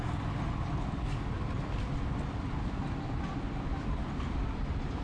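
Steady low rumble of a moving road vehicle driving along.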